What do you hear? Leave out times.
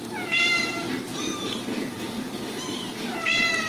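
Ragdoll kittens mewing.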